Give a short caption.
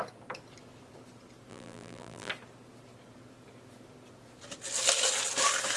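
Small hand tools clicking down on a wooden workbench.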